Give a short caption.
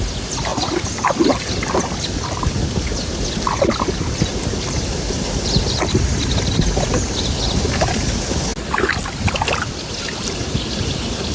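Water sloshing.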